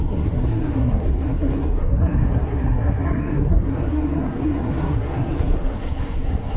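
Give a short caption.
The boat's outboard motor runs steadily at speed, its tachometer near 4,500 rpm, as the hull moves over the water.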